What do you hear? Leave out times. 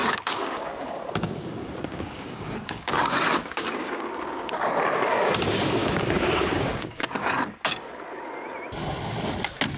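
Skateboards on a concrete skatepark: wheels rolling, trucks grinding along ledges, and sharp clacks of boards popping and landing, many times.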